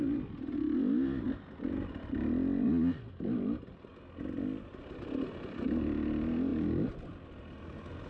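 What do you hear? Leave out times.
Dirt bike engine being ridden.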